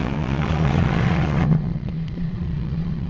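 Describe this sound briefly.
Motorcycle engine running steadily at low speed with a wavering hum.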